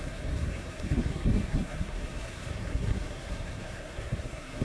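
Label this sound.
generator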